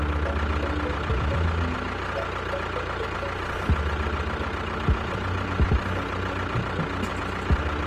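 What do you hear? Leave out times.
A small motor of a DIY miniature construction vehicle runs steadily with a constant whine.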